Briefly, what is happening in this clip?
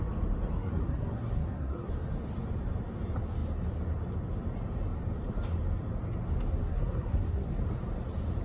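Steady low rumble of road and engine noise inside a car as it drives and slows into a parking lot.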